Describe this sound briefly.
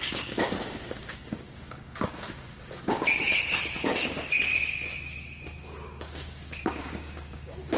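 Tennis rally on an indoor hard court.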